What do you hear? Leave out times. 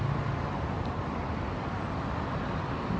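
Steady, loud background noise like road traffic.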